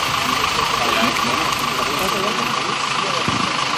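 Outdoor background sound through a live field microphone: a steady hum and hiss, with faint voices of people talking in the distance.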